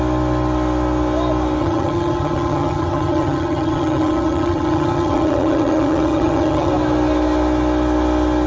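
Motorboat engine running at a steady speed, a constant hum with a steady pitched drone above it.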